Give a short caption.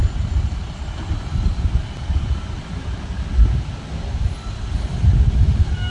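Garbage truck's engine running down the street: an uneven low rumble.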